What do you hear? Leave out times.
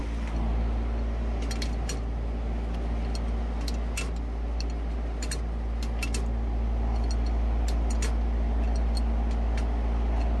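Steady low hum of running machinery, with scattered light clicks and small metal knocks from hand work on a fan motor's terminal box and lead wires.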